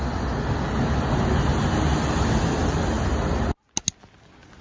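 City street traffic on a rain-wet road: a steady rush of passing cars that cuts off abruptly near the end, followed by two short clicks and quiet.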